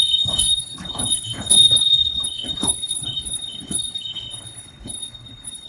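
Small high-pitched bell struck again and again at uneven intervals, the loudest about one and a half seconds in, its ring carrying on between strikes and slowly fading, with soft knocks under some strikes.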